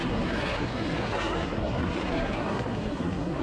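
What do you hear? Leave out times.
Steady wind buffeting the microphone over the rush of surf.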